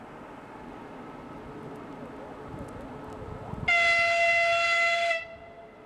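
EP2K diesel passenger locomotive sounding a single high-pitched horn blast about three and a half seconds in. The blast lasts about a second and a half and cuts off sharply, over the steady rumble of the approaching train.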